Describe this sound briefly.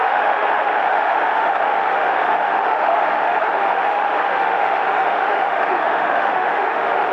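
Football crowd cheering and applauding a goal: a loud, steady roar of many voices and clapping.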